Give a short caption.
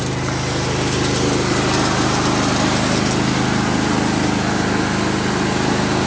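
John Deere D140 riding mower's engine running steadily at a constant speed.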